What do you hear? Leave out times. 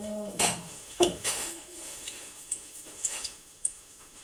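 Kitchen utensils and spice containers being handled on the counter.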